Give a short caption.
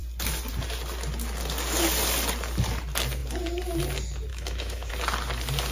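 Plastic mailer bag crinkling and rustling as it is handled and a garment is pulled out.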